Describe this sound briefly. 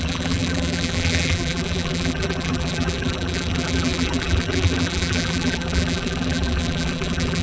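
Harley-Davidson Sportster's V-twin engine running while the bike is ridden, with wind rush on the microphone.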